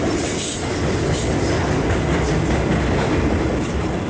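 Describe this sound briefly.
Freight train's loaded flatcars rolling past: a steady rumble of steel wheels on the rails, with scattered clicks as the wheels cross the track.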